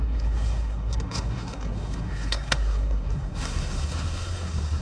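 Cats crunching dry kibble off pavement, a few sharp crunches and clicks about one to two and a half seconds in, over a steady low rumble.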